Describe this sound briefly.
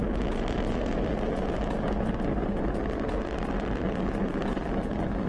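A Falcon 9's nine first-stage Merlin engines during ascent make a deep, steady noise with crackling, slowly fading as the rocket climbs away.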